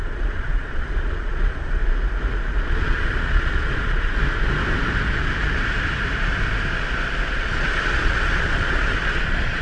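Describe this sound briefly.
Longboard wheels rolling fast down an asphalt road, a steady roar mixed with wind buffeting the board-mounted camera's microphone.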